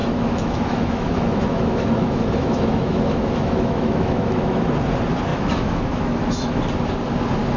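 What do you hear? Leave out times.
Hino RK bus's diesel engine and road noise heard from inside the cabin at highway speed, a steady low hum.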